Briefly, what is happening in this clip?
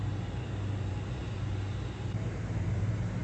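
A steady low engine or motor hum over a constant wash of noise, like rushing water or traffic.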